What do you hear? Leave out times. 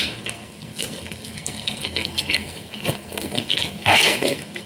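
Close-up eating sounds: instant noodles being slurped and chewed, with a fork clinking and scraping on the plate in irregular short bursts.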